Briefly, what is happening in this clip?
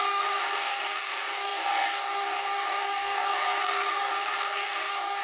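A pillar drill press running with a steady motor whine while its bit drills holes in a wooden block.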